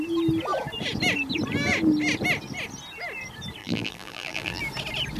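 Male prairie-chickens displaying on a lek: short low, steady booming notes, with a busy chorus of high cackling and whooping calls over them.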